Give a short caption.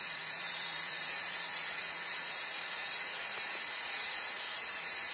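Steady, continuous high-pitched chorus of crickets.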